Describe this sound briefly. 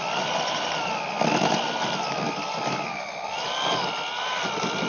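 Electric hand mixer running, its beaters churning cream cheese and sugar in a glass bowl.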